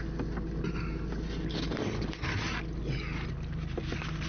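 Clicks, scrapes and rustles of a clear plastic takeout clamshell and a fork being handled close to the microphone, over a steady low hum.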